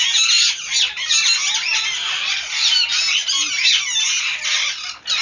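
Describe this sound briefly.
Rose-ringed parakeets screeching, with shrill calls overlapping almost without pause.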